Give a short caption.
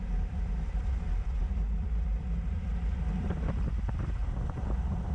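Steady heavy wind noise buffeting an action camera's microphone on a road bike riding at about 30–36 km/h, with a few faint clicks.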